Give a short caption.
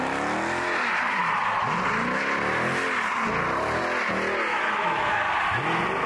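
Dodge Charger's V8 doing donuts.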